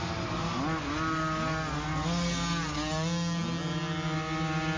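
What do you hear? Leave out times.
Several small youth dirt bike engines running at once: one holds a steady buzz while others rev up and down.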